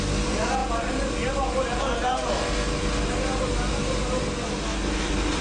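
Electric motor spinning a polishing wheel, running with a steady hum, with the hiss of a steel cutlery piece pressed against the wheel's rim. Voices talk over it in the first half.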